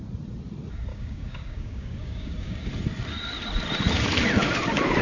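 Brushless electric motor of a 1:10 Thunder Tiger Sparrowhawk XXT truggy whining as it drives across grass, growing steadily louder as it approaches, with its tyres churning up the turf.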